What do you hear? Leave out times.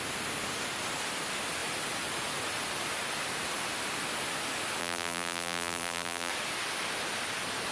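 AMT Pegasus 280 model turbojet engine running with a loud rush and a high whine.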